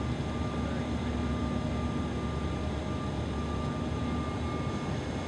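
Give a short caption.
Cabin noise inside a Bombardier CRJ700 airliner on final approach: a steady roar of its rear-mounted General Electric CF34 jet engines and rushing airflow, with a few faint steady whining tones over it.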